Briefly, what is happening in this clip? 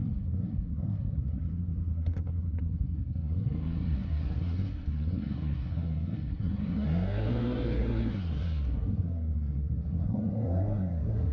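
ATV engine running steadily under load as the quad rides through shallow muddy water.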